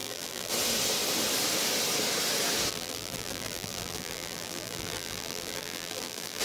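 Steady hiss of steam venting from the narrow-gauge steam tank locomotive Lyd as it stands in steam, mixed with gusty wind rumbling on the microphone.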